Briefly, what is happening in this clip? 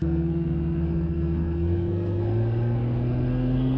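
A diesel pickup truck revs and launches down a dirt drag strip.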